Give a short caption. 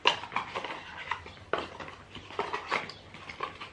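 Skincare product packaging being handled and sorted: irregular small clicks, taps and knocks of containers and boxes.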